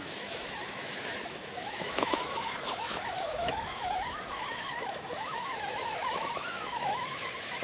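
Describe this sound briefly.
Electric motor and gears of a radio-controlled rock crawler whining, the pitch rising and falling with the throttle as it crawls over a log, over a steadier, higher whine.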